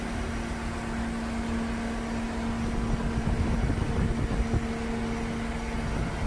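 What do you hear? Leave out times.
High-pressure breathing air compressor running steadily under load as it fills an EEBD cylinder towards 200 bar: a constant mechanical drone with a steady hum.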